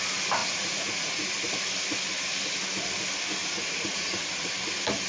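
Meat and whole spices frying in oil in an aluminium pressure cooker: a steady low sizzle, with a few light clinks of a metal skimmer against the pot about half a second in and near the end.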